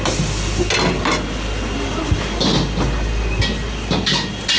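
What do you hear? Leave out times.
Char koay teow stir-frying in a wok over high heat: a steady sizzle.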